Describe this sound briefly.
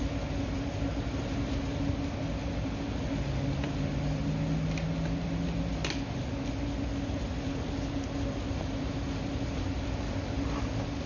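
Steady low mechanical drone with a constant hum from rooftop machinery running nearby.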